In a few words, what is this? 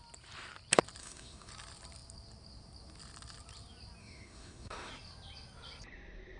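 insects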